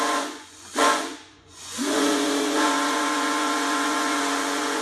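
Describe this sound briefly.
Steam whistle of locomotive 2141, a 2-6-0 steam engine, blowing loud blasts of several tones together over hissing steam.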